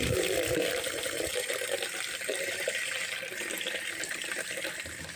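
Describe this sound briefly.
Water pouring and splashing onto potted plants as they are watered.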